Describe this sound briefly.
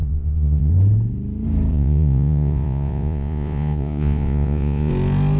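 Carbureted 4.8-litre V8 of a 1999 Chevy S10 heard from inside the cab, running at a steady drone.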